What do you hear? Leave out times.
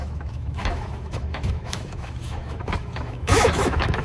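Nylon harness webbing rustling and sliding as it is threaded and pulled through a plastic tooth clip on a scuba backplate.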